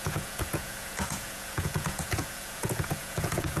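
Computer keyboard typing: a run of irregular, quick key clicks as a short phrase is typed.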